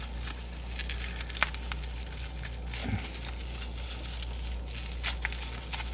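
Bubble wrap crinkling and crackling in the hands, with scattered sharp clicks, as red electrical tape is picked and peeled off a wrapped bundle.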